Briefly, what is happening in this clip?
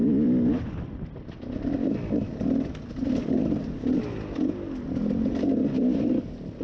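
Dirt bike engine being ridden hard, its pitch climbing and falling over and over as the throttle is worked through the gears. The level dips briefly each time the rider rolls off, several times over.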